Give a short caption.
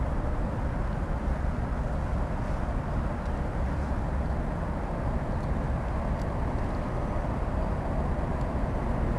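Steady wind rumble on the microphone, strongest in the low end.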